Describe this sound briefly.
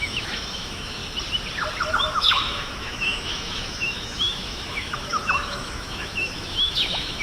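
Rainforest ambience: a steady high insect drone with scattered short chirping bird calls.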